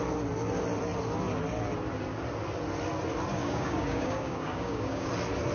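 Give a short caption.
Winged sprint cars racing on a dirt oval: several engines running hard at once, their pitch wavering up and down as the pack laps the track.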